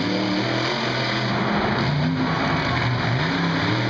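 Monster truck's supercharged V8 engine revving, its pitch rising and falling repeatedly as the throttle is worked, over a steady din of engine noise.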